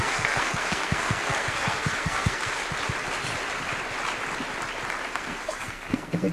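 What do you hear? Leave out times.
Audience applauding, the clapping slowly thinning.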